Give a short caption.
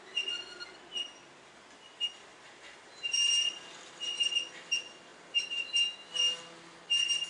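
Freight train cars' steel wheels squealing in short, high-pitched bursts as they roll slowly through the station trackwork, over a low rolling rumble.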